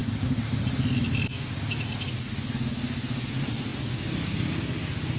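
Motorcycle and car engines running as traffic passes on a road, a steady low engine drone.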